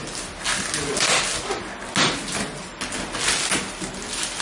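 Scissors cutting through a cardboard carton and its plastic wrapping, then cardboard and plastic being pulled open and rustled by hand, with two sharp knocks about one and two seconds in.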